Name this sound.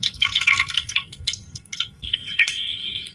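pouring oil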